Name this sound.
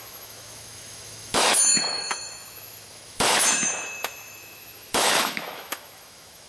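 pistol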